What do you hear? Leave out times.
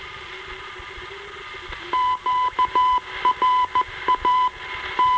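Morse code identification signal of AT&T high-seas radiotelephone station WOO, heard on a shortwave receiver.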